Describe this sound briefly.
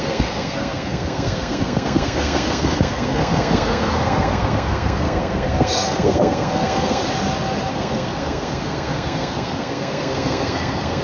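Double-stack intermodal freight train's well cars passing, steel wheels rolling steadily on the rails.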